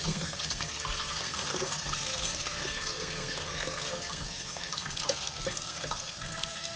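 Kitchen faucet running in a steady stream onto a whole raw chicken as it is rinsed and rubbed by hand in a stainless steel sink, water splashing into a metal bowl beneath. A couple of brief knocks about half a second in and near the end.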